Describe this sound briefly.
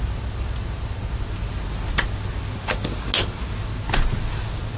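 Light clicks and taps of plastic makeup packaging being handled over glass dishes.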